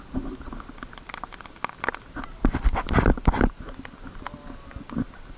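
Footsteps and camera handling noise while walking a wet forest trail: scattered soft knocks and clicks, with a louder patch of rubbing and thumping about two and a half seconds in.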